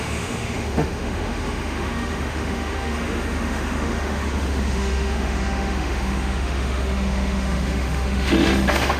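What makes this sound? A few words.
construction machinery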